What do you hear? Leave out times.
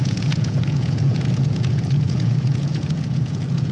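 A large fire burning: a steady rushing with dense crackling.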